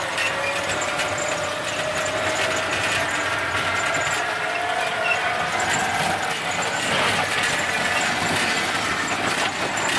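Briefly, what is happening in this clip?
Electric tricycle riding along a road, heard from inside its cabin: the motor whines in several tones that slowly rise and fall with speed, over road noise and the rattle of the cabin.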